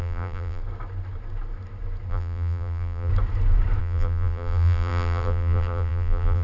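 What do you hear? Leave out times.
BMW 335d driving hard on packed snow, heard from a camera mounted low on the car's flank: a steady low rumble of wind buffeting the microphone, with tyres and thrown snow hissing and pattering against the body, swelling in surges.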